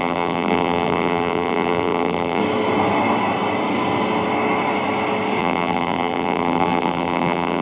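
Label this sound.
vacuum cleaner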